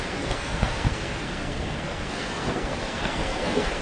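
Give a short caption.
Wind buffeting the microphone, with a steady rush of sea surf behind it.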